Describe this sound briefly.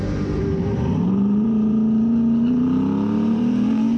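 Chevrolet S10 drag truck's engine revving hard through a burnout.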